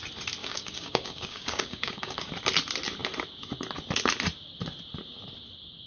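Waxed tracing paper crinkling as it is crumpled and pulled open by hand: a run of crisp crackles that dies down about four seconds in.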